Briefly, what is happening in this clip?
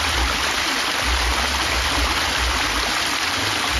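Small waterfall spilling over a stone ledge into a pool: a steady, unbroken rush and splash of falling water.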